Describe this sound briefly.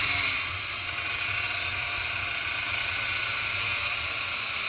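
ROK two-stroke kart engine on track.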